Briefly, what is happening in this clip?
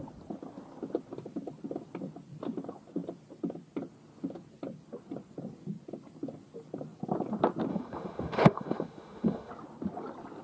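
Small waves slapping against the hull of a wooden fishing boat in quick, irregular slaps.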